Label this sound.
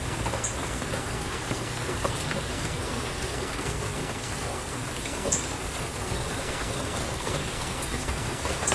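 rain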